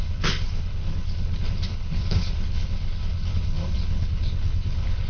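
City bus engine idling, heard from inside the cabin as a steady low rumble, with two sharp clicks about half a second and two seconds in.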